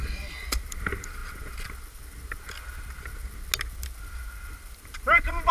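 Ice-climbing gear working soft wet ice: a few sharp knocks and ticks from ice axe picks and crampons striking the ice, the sharpest a little after halfway, over a low rumble of wind and camera handling. A voice starts near the end.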